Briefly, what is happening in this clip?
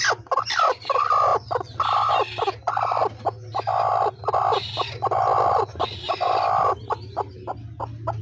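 Broody Aseel hen clucking in many short, repeated calls, over a steady low hum.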